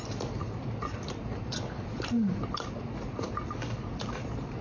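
A person chewing and biting into a cupcake, with small scattered clicks and smacks of the mouth. A brief low murmur of a voice comes about two seconds in.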